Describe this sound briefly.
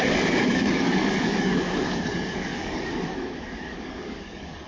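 LMS Jubilee Class steam locomotive 45596 Bahamas and its train passing through the station, with wheels clattering on the rails.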